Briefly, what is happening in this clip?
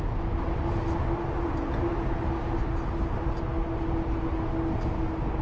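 Wind rushing over the microphone of a moving bicycle, with a steady hum of a few held tones.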